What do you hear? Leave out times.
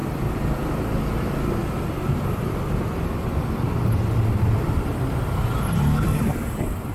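Ride-along road noise from a motorcycle in city traffic: engine and tyre noise mixed with the sound of surrounding cars and motorcycles, swelling and easing as vehicles pass.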